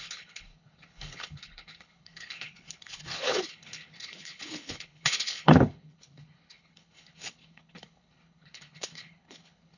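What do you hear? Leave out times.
Blue painter's tape being pulled off the roll, torn and wrapped around steel rods, with scattered ripping and handling noises.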